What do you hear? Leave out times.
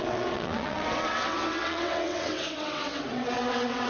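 Open-cockpit sports-prototype race car running at speed down the track and past the listener. Its engine note climbs.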